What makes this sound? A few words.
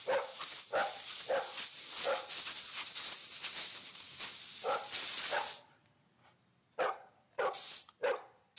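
air compressor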